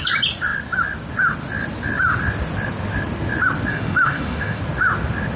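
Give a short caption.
Woodland ambience.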